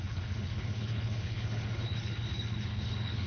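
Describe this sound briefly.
Diesel locomotive engine drone growing louder as the train draws near.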